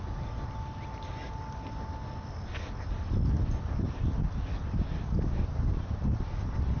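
Footsteps of a person walking in sneakers on an asphalt path, heard through a hand-held phone with a low rumble on the microphone; the thuds grow louder and more frequent about halfway through. Faint high ticking of insects runs underneath.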